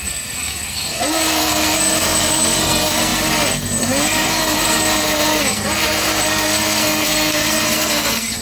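Electric drive motor of a toy RC crawler bulldozer whining as it drives in runs of about two seconds. The pitch rises as each run starts and drops as it stops.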